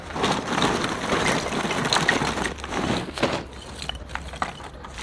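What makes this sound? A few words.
charcoal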